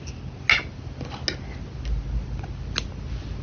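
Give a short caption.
Scissors snipping through a lipstick, mixed with sharp clicks of a plastic lipstick case being opened and handled. About five distinct clicks and snips.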